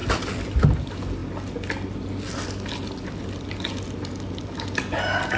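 A rooster crowing: one long call starting about five seconds in, holding its pitch and then falling at the end. A few soft clicks and thumps come before it.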